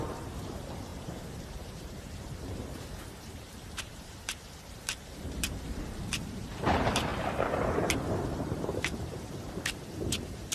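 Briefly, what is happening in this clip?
Heavy rain falling steadily.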